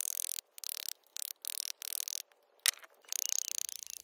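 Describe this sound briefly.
The old rotten leather washers and spacers of an Estwing hatchet handle scraping and clicking as they are twisted and worked off the steel tang by hand.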